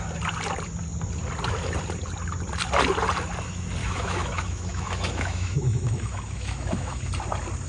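Swamp water sloshing and splashing as a person wades through it dragging two hog carcasses, in uneven surges with the loudest splash about two and a half seconds in.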